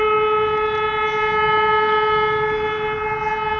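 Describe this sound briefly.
Civil-defence air-raid siren sounding a steady tone at one unchanging pitch, as a training alert.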